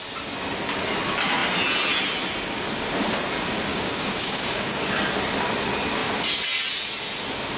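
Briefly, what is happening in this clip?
Steel-bar straightening and peeling line running: a steady, loud machine noise with a hiss and a faint steady hum.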